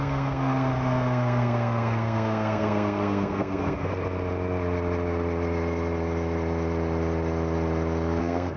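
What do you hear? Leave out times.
Kawasaki Z900 inline-four with a Zard full exhaust system, running under way as heard from the rider's seat.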